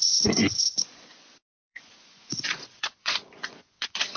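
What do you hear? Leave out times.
Rustling and light clicking from hands handling fly-tying materials near the microphone, in irregular bursts. The sound drops to dead silence between bursts, as video-call audio does when it gates out quiet passages.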